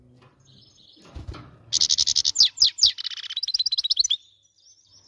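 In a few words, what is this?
goldfinch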